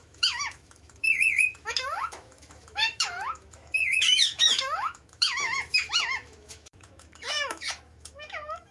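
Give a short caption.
Indian ringneck parakeets calling: a long run of harsh, arching squawks and chattering calls.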